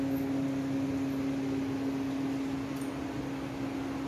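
Steady mechanical hum at one fixed low pitch over an even hiss, the kind an electric appliance motor such as a fan makes.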